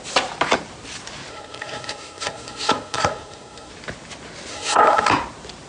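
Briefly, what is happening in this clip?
Oracle cards being drawn from a hand-held deck and laid face down on a table: faint scattered taps and flicks of card on card.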